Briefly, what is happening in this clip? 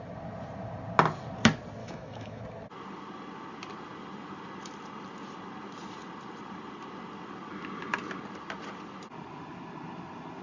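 A steady background hum.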